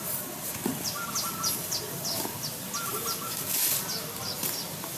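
A bird calling in a quick run of short, high, downward-sliding chirps, about three or four a second. A sharp knock comes about a second in, and near four seconds in there is a short rush as a basketful of loose soil is thrown out.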